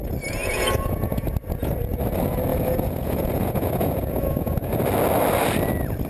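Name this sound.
wind noise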